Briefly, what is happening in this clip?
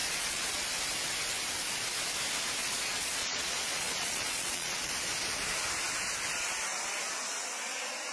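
Jet turbines of a Zapata Flyboard Air running, a steady even hiss with no break.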